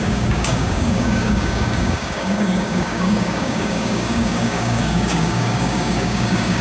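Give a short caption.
Industrial water chiller running: a steady low hum of its refrigeration compressor and condenser fan.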